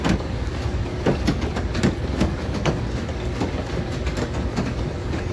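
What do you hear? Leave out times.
Rain and hail hitting a camper's roof.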